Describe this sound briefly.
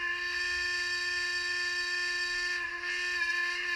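Steam locomotive sounds.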